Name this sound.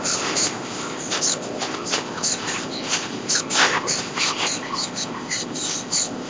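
scratching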